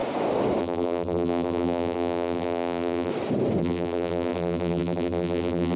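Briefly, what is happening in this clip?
Thunder over steady rain.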